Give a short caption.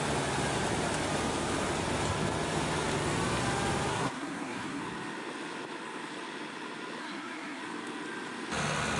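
Kubota M6040SU tractor's diesel engine running steadily under load while it pulls a rotary tiller through wet paddy mud.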